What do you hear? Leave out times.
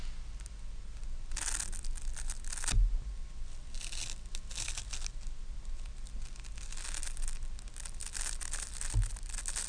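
Crackling, velcro-like rasping of the tiny hooked barbules that lock overlapping pigeon and barn owl flight feathers together, as the feathers are pulled apart, heavily amplified. It comes in irregular bursts.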